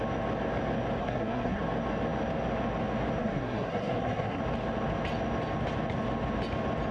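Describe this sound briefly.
EMD SD50 diesel locomotive with its train running steadily on the track.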